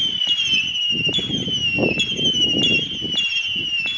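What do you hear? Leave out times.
A 240-shot firework barrage cake firing a long salvo of whistles.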